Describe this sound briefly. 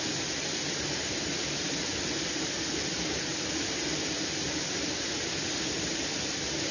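Waterfall pouring over rock into a pool: a steady, unbroken rush of falling water.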